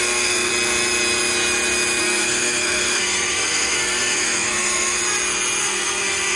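Handheld Dremel-style rotary tool running steadily at high speed, its small wheel grinding the broken tip of a Spyderco Dragonfly 2 blade to reprofile the point. The pitch wavers slightly about two-thirds of the way through.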